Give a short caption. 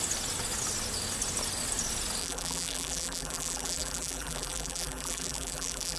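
Onion wedges frying in olive oil in a pan: a steady sizzle with a couple of small pops.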